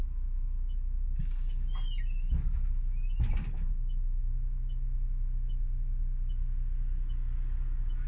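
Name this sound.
bus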